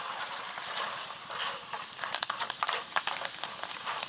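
Thin slices of green banana frying in hot oil and butter, sizzling, with scattered sharp crackles and clicks that come thicker in the second half as the slices are stirred in the pan.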